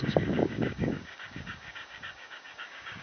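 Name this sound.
dog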